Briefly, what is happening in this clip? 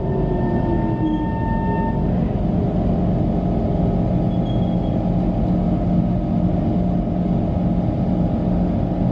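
SMRT C151 train standing at a station, its onboard equipment humming steadily.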